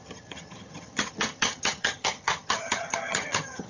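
A metal spoon clinking against a ceramic plate as it presses and crushes grilled eggplant. The sharp taps start about a second in and come about five a second.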